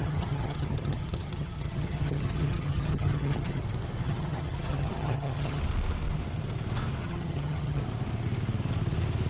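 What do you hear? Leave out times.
Road noise from riding a motorbike in heavy traffic: a steady low rumble of engine and wind, with trucks and motorcycles around and a few short vehicle horn toots.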